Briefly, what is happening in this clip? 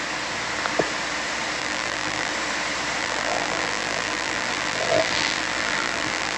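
Steady hiss and faint hum of the ROV control room's open audio feed, with a few brief faint clicks and blips.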